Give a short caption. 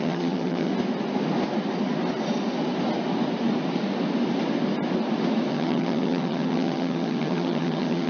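Freight train running through a station.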